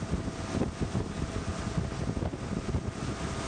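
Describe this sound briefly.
Wind buffeting the microphone over the steady drone of a motorboat's engine and the rush of its wake, heard from on board the moving boat.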